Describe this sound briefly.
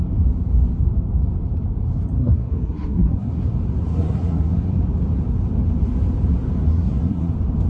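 Steady low road rumble heard inside the cabin of an electric F-150 Lightning pickup driving on wet pavement: tyre and road noise with no engine sound.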